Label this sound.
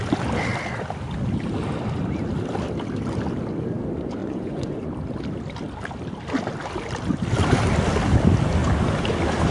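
wind and waves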